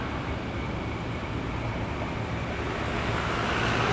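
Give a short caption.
Road traffic passing: about five vehicles swell and fade one after another, over a steady low hum of two diesel locomotives idling.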